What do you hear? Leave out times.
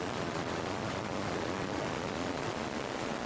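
Muddy flash-flood water rushing through a town street: a loud, steady torrent.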